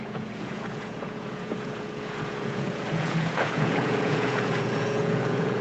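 Sea water splashing and churning as steel shark cages are lowered into the sea, over the steady hum of a ship's engine. The splashing grows louder from about three seconds in as the cages hit the water.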